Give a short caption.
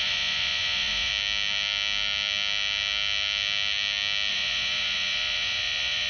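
Philco Dual Action Maxx PCR12P hair clipper's motor running steadily at about 6,100 rpm, a constant high-pitched buzz. The machine has been freshly cleaned after running stiff.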